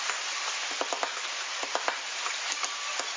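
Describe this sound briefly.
Mallet striking a carving chisel into hardwood, a quick, irregular run of sharp taps over a steady hiss.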